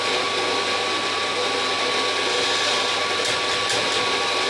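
Rancilio Rocky burr grinder's motor running steadily while grinding, with two light clicks about three and a half seconds in.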